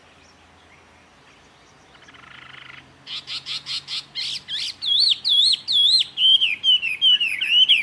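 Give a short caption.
A songbird singing long, rapid runs of quick rising and falling whistled notes and trills.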